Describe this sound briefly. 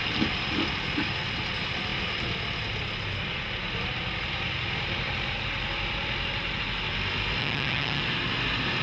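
Mercedes-Benz Unimog U 5023's four-cylinder diesel engine running steadily at low revs as the truck crawls over a steep ramp, with a constant hiss over the engine.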